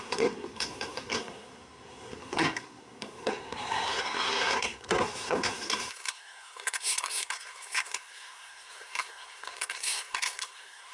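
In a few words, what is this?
craft blade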